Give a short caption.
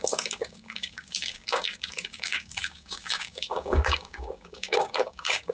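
Wet lavender soap bar being lathered: dense, irregular squelching and crackling of soft soap and foam, with a few soft low thumps.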